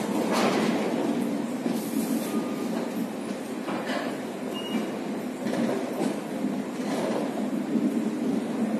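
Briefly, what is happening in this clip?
Passenger coaches of an express train running through the station without stopping: a steady rumble of wheels on rail.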